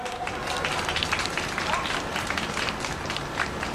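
Crowd applauding: a steady patter of many hand claps with a few voices among them.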